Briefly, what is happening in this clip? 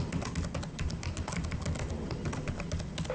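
Typing on a computer keyboard.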